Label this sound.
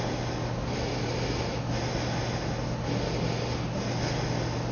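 breathing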